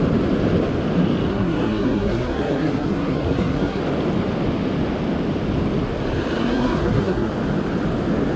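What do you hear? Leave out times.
Ocean surf washing over a rock platform: a steady rush of breaking waves with a few louder splashes, and wind on the microphone.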